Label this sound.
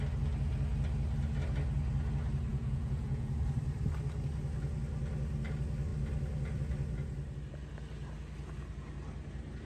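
truck engine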